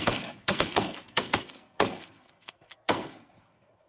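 A rapid volley of shotgun fire from several hunters shooting at flying snow geese: about seven loud shots in three seconds, some overlapping, with a few fainter shots in between, then the firing stops about three seconds in.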